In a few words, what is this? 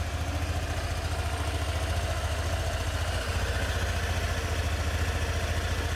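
scooter engine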